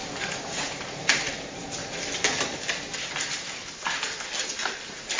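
Newborn puppies suckling at their mother's teats: faint, irregular wet smacking clicks.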